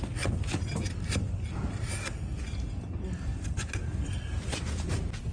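A broad flat hoof-paring blade pushed through a donkey's hoof horn against a wooden block: scattered crisp cracks and scrapes, irregularly spaced, as slivers of horn shear off.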